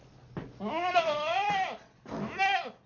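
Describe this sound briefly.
A pony whinnying.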